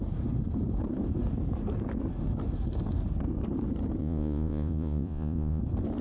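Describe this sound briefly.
Loud, steady wind buffeting the microphone at the open window of a moving bus, over the bus's running and road noise.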